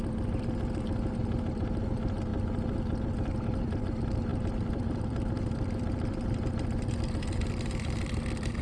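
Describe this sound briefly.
Small boat motor on an inflatable boat running steadily at constant speed, an even hum that keeps the same pitch throughout.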